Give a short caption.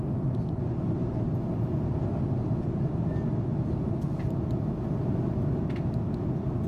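Steady in-flight cabin noise of a jet airliner, a loud low rush with a faint steady hum, and a few faint clicks scattered through it.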